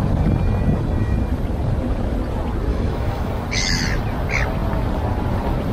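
Two short bird calls about three and a half seconds in, the second briefer, over a steady low rumble of wind on the microphone.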